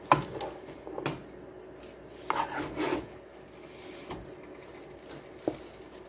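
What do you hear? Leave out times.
Wooden spoon stirring and scraping a thick, stiff flour, butter and broth dough around a pot, with irregular scrapes and knocks of the spoon against the pot's side. This is the cooked paste for the puffs, before the eggs go in.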